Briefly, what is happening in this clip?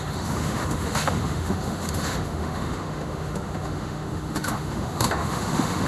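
Caterpillar excavator's diesel engine running steadily while it crushes splintering wood debris.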